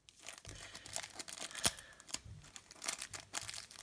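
Clear plastic wrapper being peeled and crinkled off a playing-card box, in irregular crackles, with one sharp crackle a little under two seconds in.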